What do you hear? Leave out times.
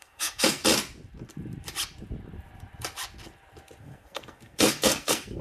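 Cordless drill driver driving screws through steel siding panels.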